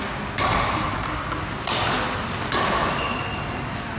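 Badminton rackets striking a shuttlecock in a doubles rally: three sharp hits about one to two seconds apart and a fourth at the very end, each ringing on in the hall's echo.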